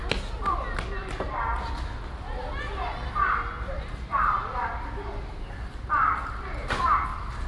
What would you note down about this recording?
In Elementary School, Cleaning time ㄝ